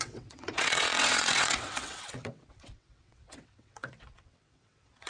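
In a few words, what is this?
impact wrench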